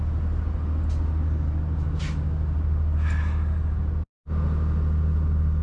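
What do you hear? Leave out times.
Steady low hum and rumble of a diesel commuter train running, heard from inside the carriage.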